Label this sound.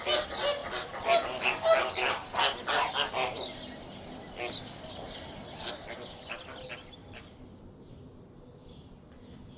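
flamingo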